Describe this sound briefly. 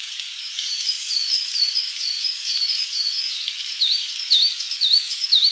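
A small songbird singing faint, high-pitched phrases of rapid repeated notes.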